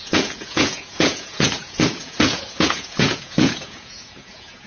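A flower pot knocked nine times in a steady series, about two and a half knocks a second, each a sharp thud with a short low ring: the pot being tapped so the fresh potting mix settles around the orchid's roots.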